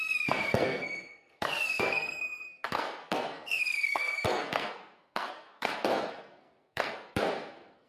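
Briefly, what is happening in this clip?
Fireworks fired shot after shot from the ground.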